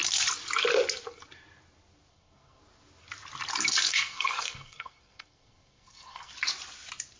A series of lightly splashing water in my face. Starts with a small amount of water cupped in my hand and then applying it on my face over a sink. This was a single long clip with me refilling my hands but I chopped all that out leaving only the splashes for the most part